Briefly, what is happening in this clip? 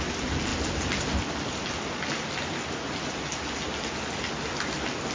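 Steady rain falling on a wet paved patio, with many individual drops tapping close by.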